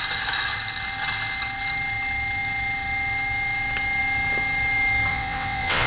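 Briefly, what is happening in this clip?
Timemore Sculptor 078 electric coffee grinder with 78 mm flat burrs, running and grinding a dose of beans. It gives a steady motor whine at two pitches.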